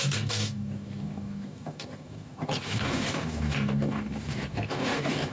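Stiff nylon crinoline rustling and crackling as it is folded and handled, with a cluster of sharp clicks about half a second in and another about three seconds in.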